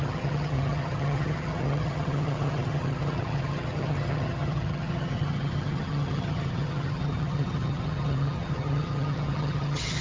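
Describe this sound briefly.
Steady low rumble of idling diesel train engines, with short loud hisses of compressed air venting from the train's air brakes.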